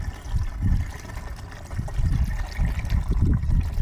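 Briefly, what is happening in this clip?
Water poured from a basin into a battery sprayer tank through its strainer basket, trickling and splashing steadily. Irregular low rumbles on the microphone run underneath, the strongest late on.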